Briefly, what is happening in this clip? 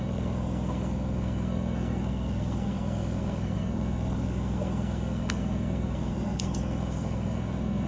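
LG FV309N front-loading washing machine running mid-cycle.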